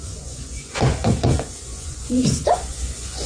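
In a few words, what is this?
plastic cup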